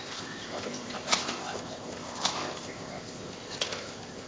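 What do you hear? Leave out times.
Badminton rally: rackets striking the shuttlecock with sharp, short cracks at irregular intervals, several in a row, over the murmur of an indoor crowd.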